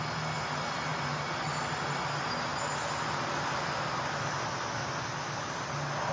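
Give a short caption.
Metro train approaching.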